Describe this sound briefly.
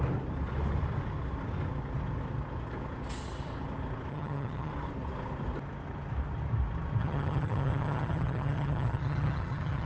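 Heavy diesel truck engine running steadily at close range.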